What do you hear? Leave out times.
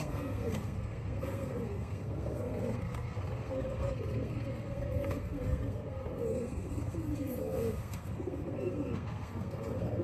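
Domestic pigeons cooing in a loft, one falling coo after another and sometimes overlapping, over a steady low rumble.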